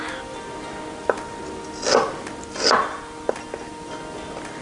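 Chef's knife cutting ginger on a wooden cutting board: a few separate, irregular knife strikes against the board, the loudest two about two and three seconds in.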